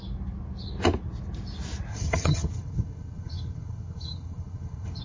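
A sharp click about a second in, then a short rustle and a few lighter clicks: a pickup truck's cabin controls or compartment being handled.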